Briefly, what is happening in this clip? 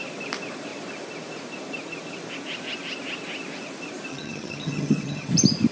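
Steady outdoor background hiss, with a bird's fast, repeated high ticking call and a few sharp chirps.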